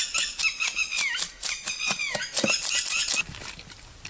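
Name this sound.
knife scaling fish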